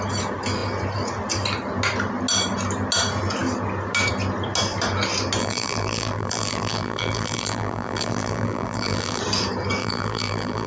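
A metal spoon stirring custard powder into milk in a ceramic bowl, scraping and clinking irregularly against the bowl, with two sharper clinks about two and a half and three seconds in. It is being mixed well to break up any lumps.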